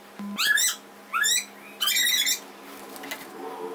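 Three short animal calls in quick succession, each sweeping in pitch, the last the longest.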